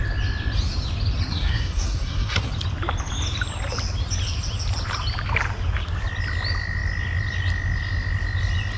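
Wild animal calls: many short high chirps, and one long steady high note held through the last few seconds, over a steady low rumble.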